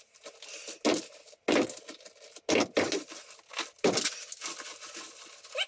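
Chunks of broken concrete slab being picked up by hand and dropped onto a rubble pile, rock knocking on rock. About half a dozen sharp knocks come at uneven intervals, with scraping between them.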